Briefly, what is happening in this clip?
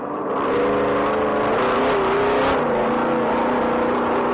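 Off-road race vehicle's engine running hard, its pitch rising and falling with the throttle, over a steady rush of road noise.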